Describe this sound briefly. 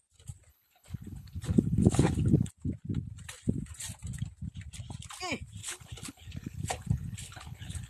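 Sea water sloshing and slapping against the hull of a small wooden boat, in uneven surges with scattered knocks.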